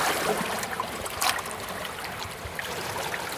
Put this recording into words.
ho usato il mio Zoom H2N in modalità MS, io in piedi sopra gli scogli l'ho puntato verso il frangersi delle onde